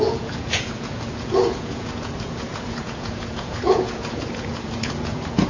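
A dog barking three times in short single barks spread over about four seconds, heard faintly, with light clicks from someone eating.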